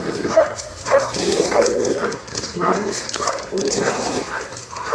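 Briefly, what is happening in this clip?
Rottweiler barking and whimpering in quick repeated bursts as it lunges on the leash at another dog: a dog-reactive outburst.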